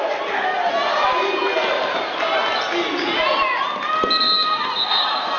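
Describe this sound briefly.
Live basketball game sound on a hardwood court: a ball bouncing, with short squeaky glides and players' voices echoing in a large arena.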